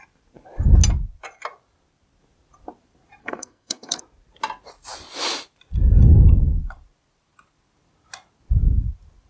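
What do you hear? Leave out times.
Scattered metallic clicks and clinks of hand tools and a nut on the threaded rod of a clutch spring compressor as a tractor clutch pressure plate's springs are being compressed.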